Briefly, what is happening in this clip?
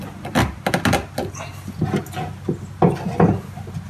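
PVC fittings and a plastic PVC ball valve being handled and knocked against each other and a plywood bench during solvent-cement assembly.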